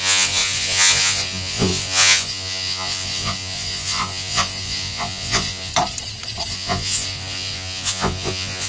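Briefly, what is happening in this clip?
Kitchen cooking sounds.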